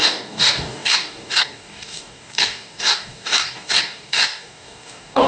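Salt and pepper being ground onto steaks with a hand grinder, turned in short regular strokes about two a second with a brief pause partway. A louder knock comes near the end.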